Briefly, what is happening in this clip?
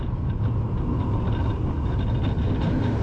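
Vekoma Boomerang roller coaster train running its course after release from the lift spike.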